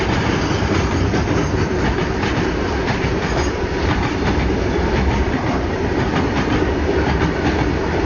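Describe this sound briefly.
Covered BCNA freight wagons rolling past: a loud, steady rumble of steel wheels on rail with a rapid clatter of wheelsets over rail joints, and a faint high wheel squeal now and then.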